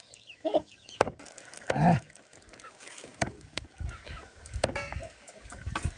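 A large knife chopping chicken meat on a wooden block, sharp knocks every second or two, with short calls from a domestic chicken in between.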